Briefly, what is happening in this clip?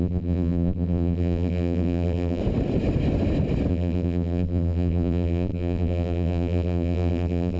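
Steady muffled rumble of an adventure motorcycle cruising at a constant speed: engine, road and wind noise on the bike-mounted camera's microphone.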